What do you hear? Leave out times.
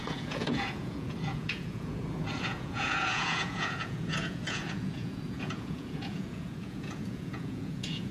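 A magnet-tipped screwdriver scraping and clicking against metal while it picks out loose metal chips. The scrapes and sharp clicks come in short spells.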